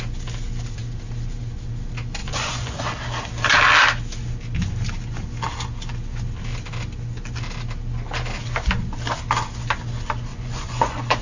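Trading cards and a cardboard card-storage box being handled: light rustling, scraping and small clicks of cards and cardboard, with one louder brushing rustle about three and a half seconds in. A steady low hum runs underneath.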